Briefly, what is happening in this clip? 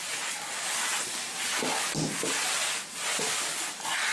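Swiffer dry-cloth mop pushed side to side over a tiled floor: a soft, rhythmic swishing with a few light taps.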